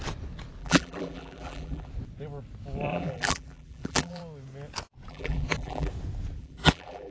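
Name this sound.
shotgun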